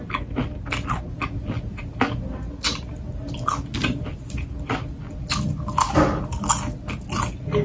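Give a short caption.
A person crunching and chewing mouthfuls of caramel corn and cheese popcorn: quiet, irregular crisp crunches throughout.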